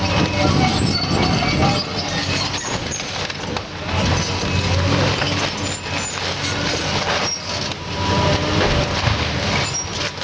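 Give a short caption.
A Case hydraulic excavator tearing into a wood-framed building: a continuous din of timber cracking, creaking and squealing and debris crashing down, over the excavator's running engine.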